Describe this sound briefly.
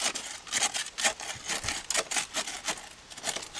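A steel bar is jabbed again and again into dry Quikrete concrete mix and gravel in a narrow wooden form.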